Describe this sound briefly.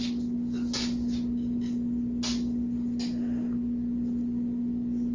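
A steady low electrical-sounding hum, with a few faint taps and clicks now and then.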